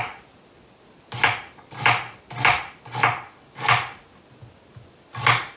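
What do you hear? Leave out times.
Kitchen knife chopping onion on a wooden cutting board: sharp, irregular knocks of the blade through the onion onto the board, coming in quick runs with short pauses between.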